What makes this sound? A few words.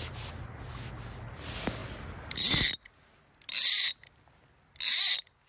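fly reel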